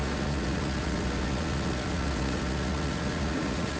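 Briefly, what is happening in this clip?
A small FPV model aircraft's motor and propeller running at a steady throttle, an even whine, heard from the onboard camera with heavy rushing airflow noise over the microphone.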